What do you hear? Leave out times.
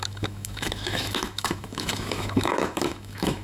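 Fingers prying and tearing open a tight perforated cardboard door on an advent calendar: irregular scratching and crinkling of card, with several sharp snaps as it gives way.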